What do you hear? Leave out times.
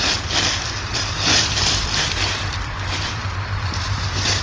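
Dry fallen leaves rustling and crackling in quick irregular bursts as a beagle noses and shoves them about, covering something in the leaf litter.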